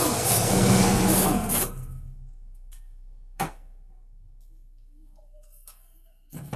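Handheld electric driver whirring for about two seconds as it runs in the clutch-cover bolts of a Bajaj Discover 100 engine, then fading away slowly. A single sharp click about three and a half seconds in.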